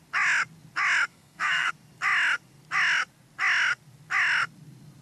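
Hooded crow cawing: eight loud caws in an even series, about three every two seconds, each dropping in pitch.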